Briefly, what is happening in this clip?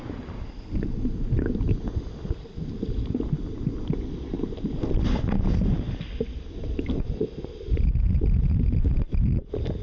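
Wind buffeting the microphone: a loud, low, uneven rumble that rises and falls in gusts, with a few short knocks.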